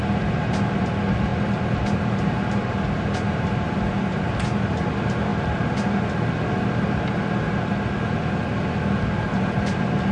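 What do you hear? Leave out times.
A machine running steadily with a low drone.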